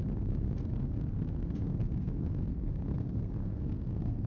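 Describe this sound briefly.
Airbus A330 cabin noise in the climb after takeoff: the jet engines and rushing air make a steady, loud, low rumble.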